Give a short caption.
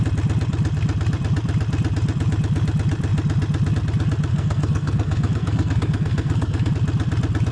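Harley-Davidson Forty-Eight's air-cooled V-twin running through Vance & Hines exhaust pipes at a steady, unchanging note, with its pulsing beat.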